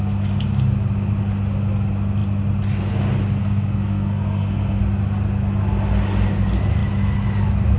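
Steady low hum throughout, with faint rustling of thin card being folded by hand.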